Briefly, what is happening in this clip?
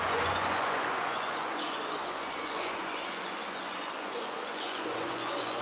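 Outdoor ambience: insects chirping in repeated short, high-pitched pulsed bursts over a steady hiss.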